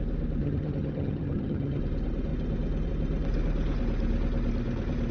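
Small outboard motor running steadily at slow trolling speed.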